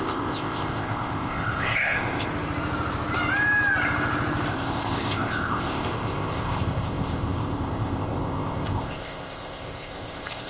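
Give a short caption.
Steady high-pitched insect drone in rural greenery.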